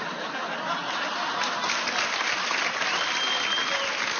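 Studio audience applauding, a dense steady clatter of clapping that builds about a second in.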